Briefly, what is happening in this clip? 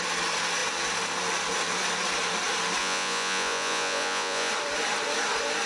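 Prestige personal blender running steadily, pureeing watermelon cubes and ice into juice.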